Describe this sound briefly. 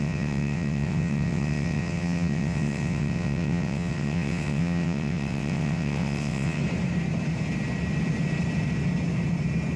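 Taiwan High Speed Rail 700T bullet train running at speed, heard from inside the passenger car: a steady low rumble with a faint, steady high whine.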